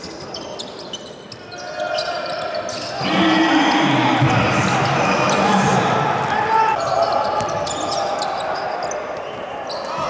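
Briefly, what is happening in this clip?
Basketball arena game sound: a ball bouncing on the hardwood under a noisy crowd in a large hall.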